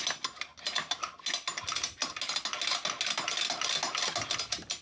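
Homelite hedge trimmer's small two-stroke engine being turned over with its crankcase open, the crankshaft and connecting rod spinning; a rapid, uneven mechanical clicking and ratcheting, in a few short spurts and then almost continuous from about one and a half seconds in.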